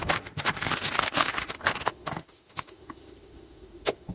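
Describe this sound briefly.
Zip-lock sous vide bag being handled and sealed: crinkling plastic and many rapid small clicks as the zipper is pressed shut with a slider clip.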